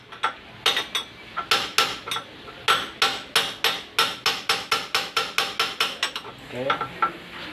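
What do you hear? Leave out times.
Steel-on-steel tapping.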